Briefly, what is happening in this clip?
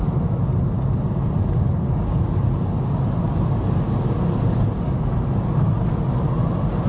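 Car driving steadily along a lane: a continuous low engine and tyre rumble with some wind noise.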